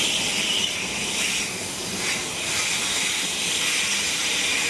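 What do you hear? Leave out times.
East Midlands Railway Class 360 Desiro electric multiple units.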